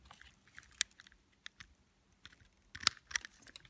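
Scattered small clicks and crackles from toy figures being handled among dry leaves and plant stems, with a sharp click about a second in and a cluster of clicks about three seconds in.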